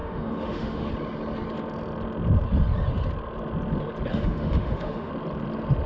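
Wind buffeting the microphone over a boat deck, with a faint steady hum that stops near the end and a low thump about two and a half seconds in.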